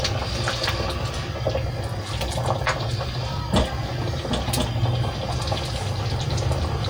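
Thick curry gravy of chickpeas and lentils bubbling at a simmer in a metal pan while a plastic spatula stirs it, with small wet pops and a couple of sharper clicks near the middle.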